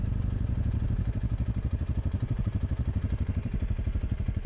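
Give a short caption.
Honda CRF single-cylinder four-stroke dual-sport motorcycle engine running with an even pulsing beat.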